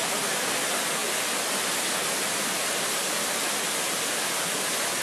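Whitewater rapids of a fast mountain river rushing over boulders: a loud, steady rush of water.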